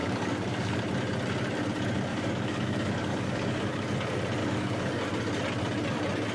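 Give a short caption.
Single-cylinder diesel engine running steadily under load, driving a corn-husk chopper while dry husks are fed in and chopped.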